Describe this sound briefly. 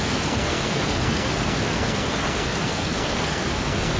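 Steady rain in a thunderstorm.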